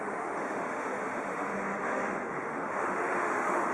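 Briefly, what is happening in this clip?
Airbus A320 airliner on final approach, passing low overhead with its landing gear down: loud, steady jet engine noise.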